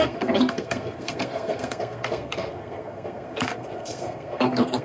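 Light plastic clicks and taps as a small squeeze bottle of pre-mixed paint is handled and set against a plastic paint palette, with a short murmured voice at the start and again near the end.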